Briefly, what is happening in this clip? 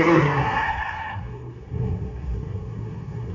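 BMW M4's twin-turbo straight-six revving up and down while its rear tyres spin and screech through a drift.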